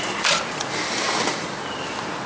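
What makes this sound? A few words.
burnisher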